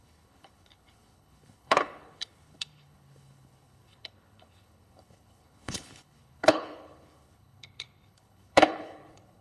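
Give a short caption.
Sharp metal knocks and clinks of a screwdriver being worked in to pry out the front main crankshaft seal of a CAT C15 diesel engine. About seven loud, irregularly spaced strikes, some with a short ringing tail, and small ticks between them.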